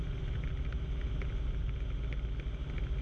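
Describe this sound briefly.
Light helicopter in low-level flight, heard from inside the cabin: a loud, steady drone of engine and rotor.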